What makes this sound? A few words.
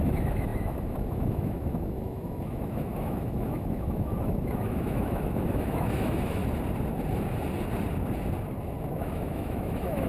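wind noise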